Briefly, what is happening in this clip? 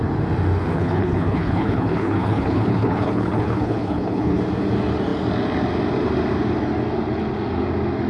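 A pack of stock cars racing past on a dirt oval, several engines running hard together.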